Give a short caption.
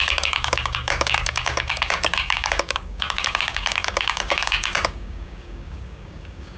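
Typing on a 60% mechanical keyboard with lubed KTT Macaron Blue tactile switches, cherry-profile keycaps and case and plate foam in an aluminium tofu-style case.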